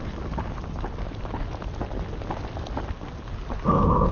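Rain mixed with hail pattering down, a steady hiss dotted with many small sharp ticks. A brief louder noise about four seconds in.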